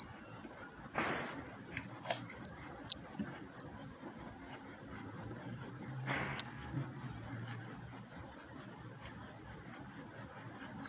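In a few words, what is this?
insect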